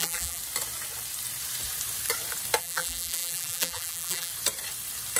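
Shrimp and chopped garlic sizzling in hot oil in a frying pan, stirred with a metal spoon that scrapes and knocks against the pan about once a second.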